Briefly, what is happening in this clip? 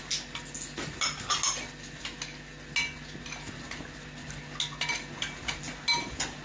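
Metal spoon clinking and scraping against a ceramic bowl while stirring tomato paste into liquid: a string of light, irregular clinks.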